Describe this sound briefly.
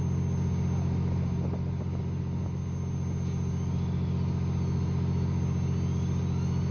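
A fishing boat's engine running steadily at a constant pitch, a deep even hum with a faint high whine above it.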